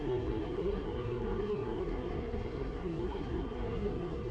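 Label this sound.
moped engine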